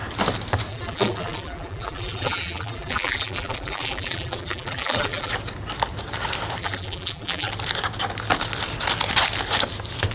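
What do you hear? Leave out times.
Foil-wrapped trading card packs being torn open and crinkled by hand, with the cards handled: scattered sharp tears and rustles.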